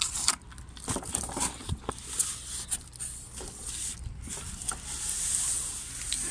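Plastic and cardboard packaging being handled, rustling and crackling in irregular clicks.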